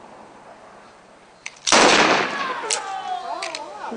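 A single-action revolver fires one loud, sharp shot about two seconds in, with a faint click just before it and a short trailing echo.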